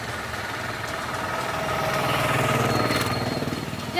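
A motor vehicle's engine running past on a street: a steady hum that grows louder over the first three seconds and then fades.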